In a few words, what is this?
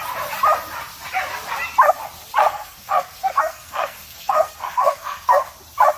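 dog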